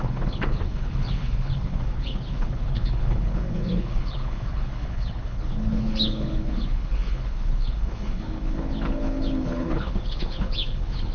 heiderscheid, farmstead
At a farmstead nearby a willow.
A constantly loud mooing cow and moves behind a bush. Other cows answer more silently. Cars passing by in the nearby street, birds chirping and a rooster call.
Heiderscheid, Bauernhof
Auf einem Bauernhof neben einer Weide. Eine Kuh muht ständig und laut hinter einen Busch. Andere Kühe antworten etwas leiser. Autos fahren auf der nahe gelegenen Straße vorbei, Vögel zwitschern und ein Hahn kräht.
Heiderscheid, éolienne
A côté d’une éolienne, un matin d’été venteux. Le bruit continu d’un générateur à l’intérieur et le bruit du mouvement régulier des pales de l’éolienne. Dans le lointain, on entend le trafic sur la route proche
Project - Klangraum Our - topographic field recordings, sound objects and social ambiences
Heiderscheid, Luxembourg, August 2011